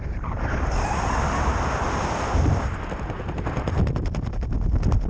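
Airflow under an open ram-air parachute. The wind rushes over the microphone for the first few seconds, then from about three seconds in there is a fast rattling flutter of canopy fabric flapping in the airflow.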